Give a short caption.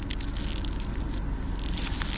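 Chewing on a mouthful of burger, with faint clicky mouth sounds and a crinkle of the foil wrapper, over a steady low rumble.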